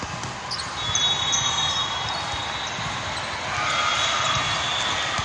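Echoing din of volleyball play on many courts in a large hall: balls being hit and bouncing, over a murmur of voices.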